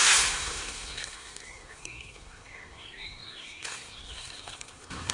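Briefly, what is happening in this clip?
Small birds chirping and singing in woodland, with occasional clinks of a metal pan and cooking gear at a small campfire.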